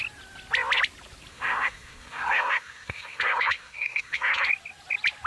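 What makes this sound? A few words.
quail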